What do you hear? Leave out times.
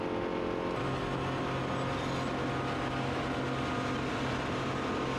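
Heavy land-clearing machinery, a tracked wood chipper with an excavator feeding it, running steadily at high engine speed.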